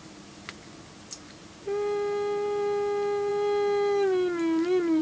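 A man's voice holding one long sung note that starts about one and a half seconds in, stays level, then slides down in pitch with a waver before stopping.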